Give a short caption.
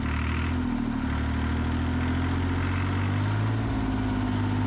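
Massey Ferguson 200 Turf tractor's three-cylinder diesel engine running.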